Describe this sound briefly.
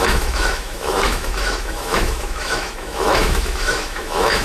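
O-Cedar EasyWring spin mop bucket.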